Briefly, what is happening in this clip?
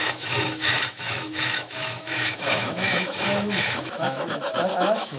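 A steel blade scraping and shaving the wood of a setar's bowl and neck by hand.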